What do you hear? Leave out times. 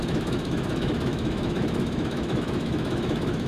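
Two ALCO switcher locomotives, an S4 and an S7, their turbocharged six-cylinder 539T diesel engines idling steadily.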